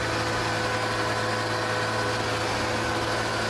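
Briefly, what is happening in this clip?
Neato Botvac D7 Connected robot vacuum running across a hard floor: a steady whir of its suction fan with an even hum.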